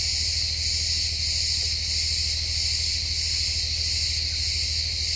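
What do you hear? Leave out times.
Chorus of insects chirring.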